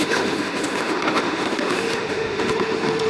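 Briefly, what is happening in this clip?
Scattered light clicks, knocks and scrapes of the plastic radiator fan shroud being handled and pushed up into place against the radiator.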